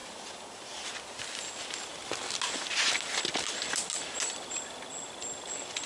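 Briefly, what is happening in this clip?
A canvas rucksack being lifted and swung onto the back.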